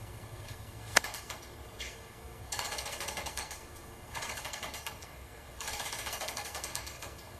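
A sharp click from a utility lighter about half a second in, then a small model Stirling engine's pistons and flywheel clattering rapidly in three spells of a second or two, stopping and starting: the engine keeps stalling on axle friction because the gas is not yet hot enough to keep it running.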